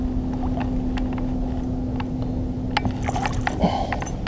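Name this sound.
fishing reel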